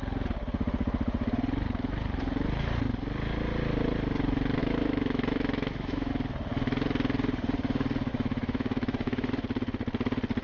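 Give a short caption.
Motorcycle engine running under way over a rough gravel track, its pitch rising and falling with the throttle, with occasional knocks from the rough surface.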